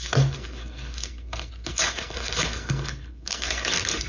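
Foil Pokémon booster pack wrapper crinkling and tearing in the hands, in a string of irregular sharp crackles, the loudest about half a second in.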